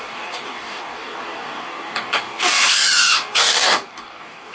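Cordless DeWalt driver driving a deck screw into a wooden seat slat: the motor runs for about a second with its pitch rising, stops briefly, then drives again for about half a second. A short final burst of the driver comes near the end.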